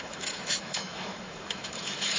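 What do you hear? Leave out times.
Light metal clicks and clinks of a Trangia gas burner attachment being moved down inside a folding steel Firebox stove.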